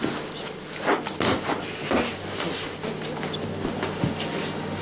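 A few sharp knocks: a small one about a second in, then two louder ones less than a second apart. After them only a faint steady room hum remains.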